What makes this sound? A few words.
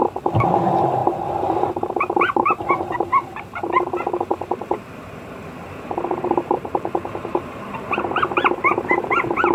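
puppy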